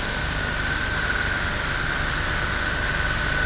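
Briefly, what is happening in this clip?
Steady hiss with a faint wavering high whine: the noise of a damaged stretch of videotape, whose picture is broken up at the same time.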